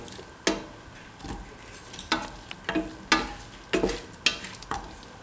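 A cooking utensil scraping and knocking against a stainless steel pot while stirring sautéing cauliflower, tomatoes and onions, a stroke every half second to a second, over a faint sizzle.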